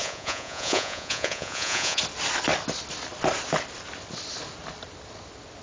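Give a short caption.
Footsteps crunching in snow: a run of uneven crunches and knocks.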